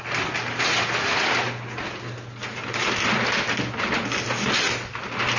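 Wrapping paper rustling and tearing as it is pulled off a large present, in uneven bursts, with one sharp knock about four and a half seconds in.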